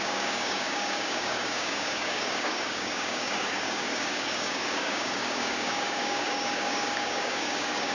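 Steady running noise of spring-making machinery, with a constant high-pitched whine and faint regular ticking, and a single short click near the end.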